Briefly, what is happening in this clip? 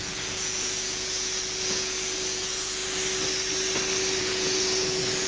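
A vacuum cleaner starts up and runs steadily with its hose on the valve of a vacuum storage bag, sucking the air out of the bag and the pillow packed inside.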